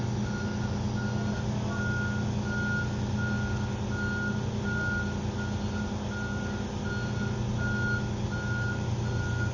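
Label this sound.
reversing alarm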